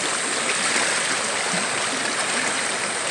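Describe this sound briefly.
Muddy floodwater rushing down a swollen river in a steady, churning rush.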